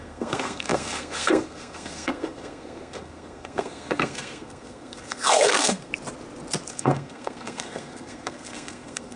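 Handling noise: a paper template and a model aircraft cowl being moved and taped on a workbench, with scattered taps and knocks. About five and a half seconds in there is a short, loud rasp of masking tape being pulled off its roll.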